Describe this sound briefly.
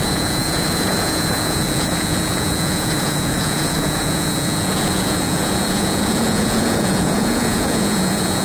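Tricopter's brushless motors and Graupner 9x5 three-blade propellers whining steadily in flight, holding a nearly constant pitch.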